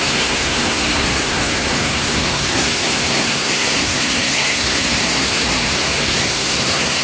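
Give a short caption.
Steam hissing loudly and steadily from the LMS Jubilee class steam locomotive Leander and its train.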